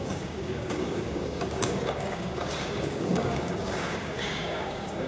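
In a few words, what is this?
floorball game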